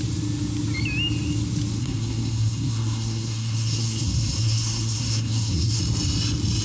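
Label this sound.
rumble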